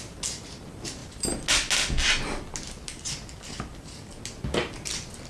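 Allen key working the small screws of a red dot sight's canted mount, and the metal mount pieces being handled: scattered light clicks and scrapes, the loudest cluster a little past a second in.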